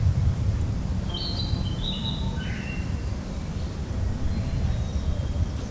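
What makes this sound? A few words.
hand claps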